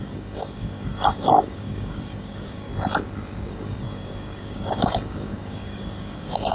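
Computer mouse and keyboard clicks, short and sharp, coming in small groups of one to three every second or two as text is selected, copied and pasted.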